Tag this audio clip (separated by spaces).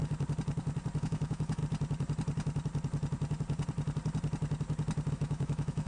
bike engine honda idling japanese japanese-bike motor motorbike motorcycle twin-bike